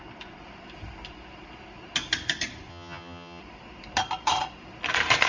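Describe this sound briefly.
Plastic and foil seasoning packets crinkling and rustling in the hand as they are shaken out over a pot, with scattered small clicks.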